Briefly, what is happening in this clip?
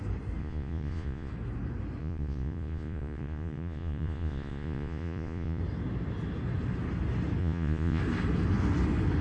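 Double-stack intermodal freight train rolling past.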